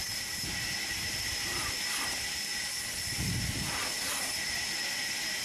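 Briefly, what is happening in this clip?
Long two-man hand saw rasping back and forth through a big rain tree log in repeated strokes, over a steady hiss.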